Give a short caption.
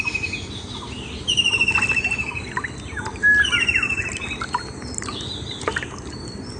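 Birds calling.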